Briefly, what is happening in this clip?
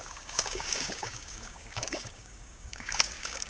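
Small water splashes and light clicks as a hooked pickerel is played and reeled in beside an inflatable boat.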